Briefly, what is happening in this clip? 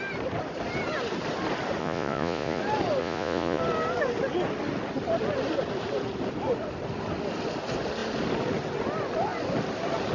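Choppy, wind-driven river waves splashing and breaking against the shore, with wind buffeting the microphone.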